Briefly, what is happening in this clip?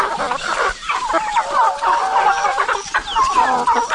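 A large flock of chickens clucking continuously as they crowd in and feed on leftover ugali scraps.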